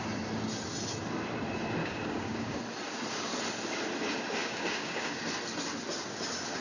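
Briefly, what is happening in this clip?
Freight cars of a passing manifest train rolling by close up. The steady rumble and clatter of steel wheels on rail carries on throughout, with clickety-clack over the rail joints.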